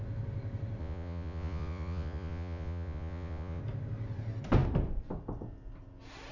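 Steady low room hum, then about two-thirds of the way in a wooden door bangs with a quick run of knocks and rattles, followed near the end by a rising squeak as a door moves.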